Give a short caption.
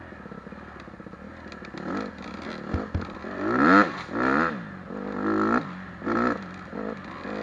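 Dirt bike engine heard close up from the riding bike, revving up and falling back again and again as the throttle is worked on a sandy trail.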